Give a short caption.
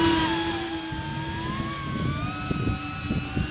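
Speedybee 35 cinewhoop FPV drone's motors and ducted propellers whining in flight, a steady high-pitched multi-tone whine with slight wavering in pitch.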